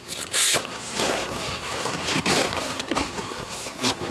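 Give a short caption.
Backpack being handled: a dozen or so short zipping and rustling scrapes of pack fabric and zippers, coming at irregular intervals.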